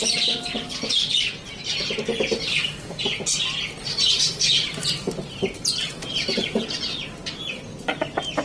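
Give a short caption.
Chickens clucking in short, scattered calls, with frequent brief high-pitched chirps over them.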